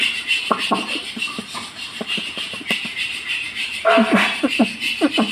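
Indian ringneck parakeet chewing and tearing at a small plastic wrapper with its beak: irregular crinkling and sharp crackles, with a few short pitched squeaks about three and a half to five seconds in.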